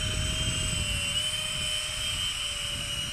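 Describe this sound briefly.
Electric ducted-fan drone flying overhead: a steady high whine from its fans whose pitch wavers slightly as the throttle changes.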